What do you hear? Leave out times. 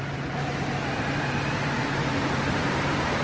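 Montreal Metro rubber-tyred train running through the station.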